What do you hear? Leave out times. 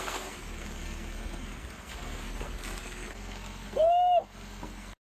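Meltwater gurgling through a trench freshly cut in snow and mud as a shovel breaks it through, over a steady low rumble.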